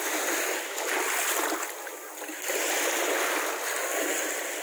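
Small waves of the Baltic Sea washing onto a sandy shore, a steady hiss of surf that swells twice, about a second in and again about three seconds in.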